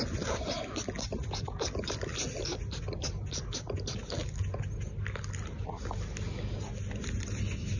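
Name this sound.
fur rubbing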